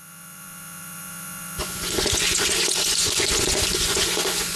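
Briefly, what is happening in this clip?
After a moment of silence, irregular light scratching and pattering sets in and keeps going.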